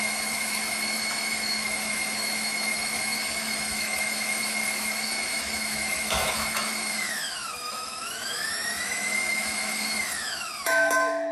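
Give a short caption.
KitchenAid stand mixer motor driving the slicer/shredder attachment as it shreds carrots.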